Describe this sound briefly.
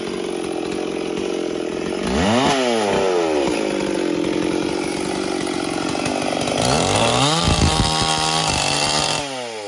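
Stihl MS 440 two-stroke chainsaw cutting up a felled tree trunk. It revs up and drops back again and again, with two long stretches held at full throttle in the cut.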